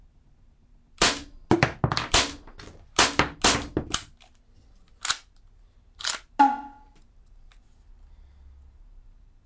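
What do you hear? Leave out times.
Marushin Colt Government M1911A1 cap-firing model gun shooting cartridges fitted with loud plugs and prop powder: many sharp cracks in irregular runs, often several close together.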